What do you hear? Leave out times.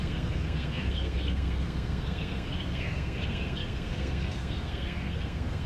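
Open-air field ambience.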